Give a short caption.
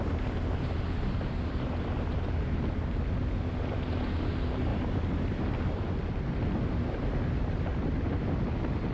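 Wind rushing over the microphone of a camera on a moving motorbike, loud and steady.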